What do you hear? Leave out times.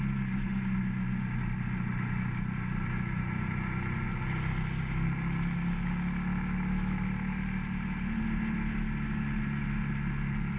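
Ducati ST3s V-twin motorcycle engine running at steady riding revs under a constant rush of wind and road noise.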